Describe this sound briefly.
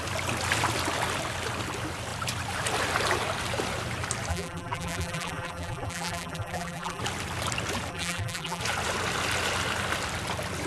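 Sea water washing and trickling among concrete breakwater tetrapods, with wind rumbling low on the microphone.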